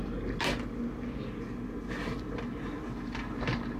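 A single sharp click about half a second in, then near-silent room tone with a few faint ticks near the end.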